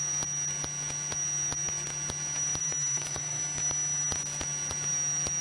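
Steady drone of a light single-engine propeller plane in cruise, with a low hum, a thin high whine and frequent faint clicks over it.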